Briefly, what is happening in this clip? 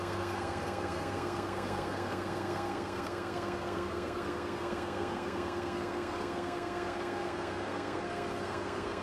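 Dewulf Potato4CE self-propelled potato harvester at work: its diesel engine running steadily under load together with the even clatter and hiss of its conveyors and cleaning section. The engine's tone shifts slightly a few times.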